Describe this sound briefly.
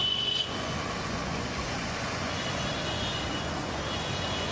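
Busy city street traffic: a steady din of engines and road noise.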